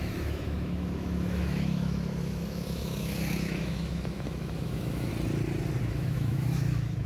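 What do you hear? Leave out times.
Small motorcycle engines running steadily, with several motorcycles and scooters passing by one after another, each swelling and fading.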